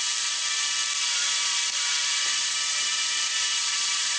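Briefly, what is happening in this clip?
Steady whir of an electric fan running, with a constant faint high whine and no other distinct sound.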